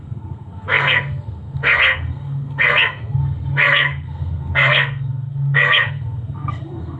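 A quail calling six times, one short call about every second, over a low steady background hum.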